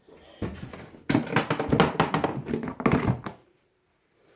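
A run of knocks and taps from objects being handled, lasting about three seconds.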